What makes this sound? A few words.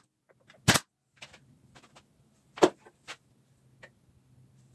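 impacts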